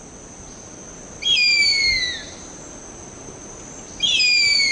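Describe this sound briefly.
Bird of prey screaming.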